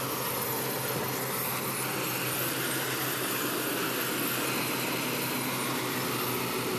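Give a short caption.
A short click.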